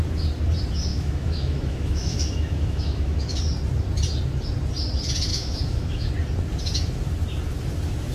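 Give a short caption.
Small birds chirping: many short, high chips scattered throughout, over a steady low rumble.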